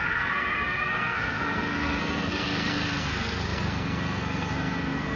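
Ambulance two-tone siren alternating between two pitches, fading away within the first second as the vehicles drive off. Then the steady noise of road traffic: engines and tyres of passing vehicles.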